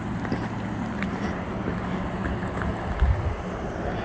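Wind noise on the microphone: a low, uneven rumble over a steady low hum, with a stronger gust about three seconds in.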